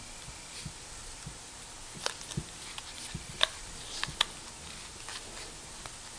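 Small handling sounds of a steel crochet hook and cotton thread being worked by hand: a few sharp clicks, the clearest about two and a half, three and a half and four and a half seconds in, over a low rustle.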